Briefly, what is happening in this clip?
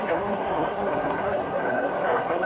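Arctic Cat Panther snowmobile running steadily under way on snow.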